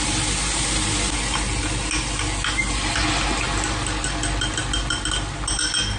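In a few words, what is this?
frying pan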